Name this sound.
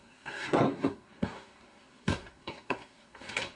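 glass bowl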